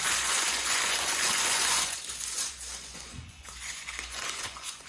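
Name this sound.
packing paper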